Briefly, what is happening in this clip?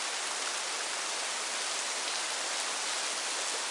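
Constant rain falling on pavement: a steady, even hiss of drops, mostly high in pitch with little low rumble, without breaks or single loud hits.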